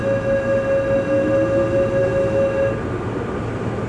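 Tokyo Metro Ginza Line 1000-series subway train pulling away, heard from inside the car. A steady electric whine, with a rising tone beneath it from the traction motor drive, plays over the running rumble. Both tones stop about three seconds in as the train picks up speed.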